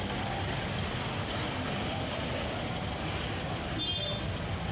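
Street traffic noise: a steady low engine rumble from motor vehicles, with a short high-pitched sound about four seconds in.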